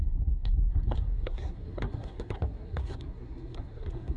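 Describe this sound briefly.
Wooden spoon clicking and knocking against a metal pan as it pushes a skinned rattlesnake around in an egg-and-milk wash, with a number of irregular taps.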